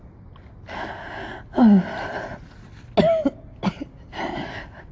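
A woman coughing a few times, with heavy, effortful breaths between the coughs.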